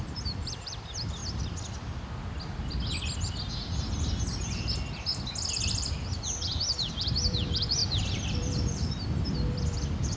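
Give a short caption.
Songbirds chirping and singing outdoors.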